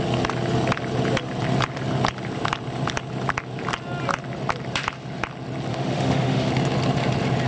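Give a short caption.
Portable fire pump's engine running hard during a fire-sport attack, pumping water through the hoses.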